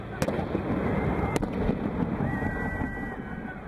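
Pyrotechnic explosion at a human-cannonball cannon: a sharp bang about half a second in, a second crack about a second later, and a run of crackling like fireworks that dies down near the end.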